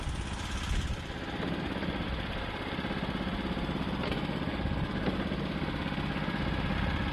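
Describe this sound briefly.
Small engine running steadily, an even mechanical hum.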